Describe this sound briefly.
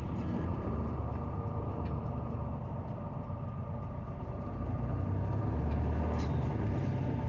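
Tokyu city bus heard from inside the passenger cabin.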